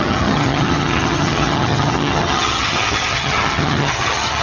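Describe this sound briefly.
Monster truck engines running and revving, their pitch rising and falling as the trucks drive around the dirt track.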